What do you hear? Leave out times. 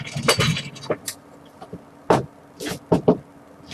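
Trading cards and hard plastic card holders being handled on a table: a series of sharp clicks and taps.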